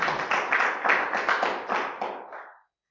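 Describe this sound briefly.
Applause.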